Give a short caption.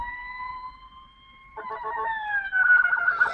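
Ambulance siren on a wail.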